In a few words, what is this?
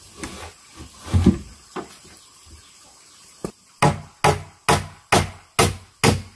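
wood striking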